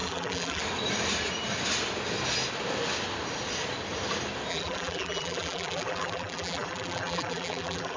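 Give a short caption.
A freight train of tank cars rolling past with a steady rumble of steel wheels on rail.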